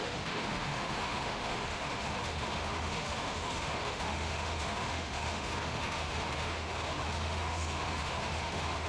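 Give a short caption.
582 cubic-inch V8 drag race engine running steadily on an engine dyno at idle.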